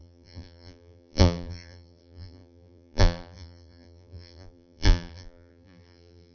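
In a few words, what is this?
dough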